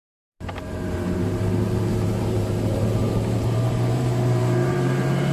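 Outboard motor of a river longboat running steadily under way, over the rush of water along the hull. It cuts in suddenly about half a second in, and its note rises slightly as it goes.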